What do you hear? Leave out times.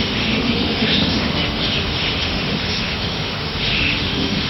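Small birds chirping and twittering off and on over a steady low rumble.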